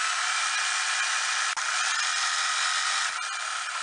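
Electric sewing machine running steadily, sewing a straight stitch along a knit skirt's side seam, with a brief break a little before halfway.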